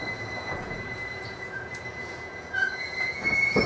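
Interior running noise of an 813 series electric train's motor car as it slows to a stop at a station platform: a low rumble that eases off, with a steady high-pitched whine. A single thump comes near the end as the train halts.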